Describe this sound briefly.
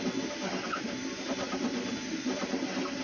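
Cordless drill running steadily under load, its stepped bit widening a hole through the wooden side of an oud's body, with small irregular ticks as the bit cuts.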